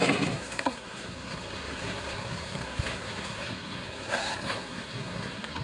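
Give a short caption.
Tractor diesel engine running steadily while its rear-mounted backhoe digs into rubble.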